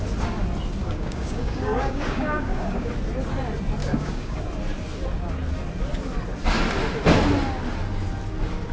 cedynia, osinów dolny: market hall - the city, the country & me: soundwalk through market hall
binaural soundwalk through market hall with numerous shops, cafes etc.
the city, the country & me: may 10, 2014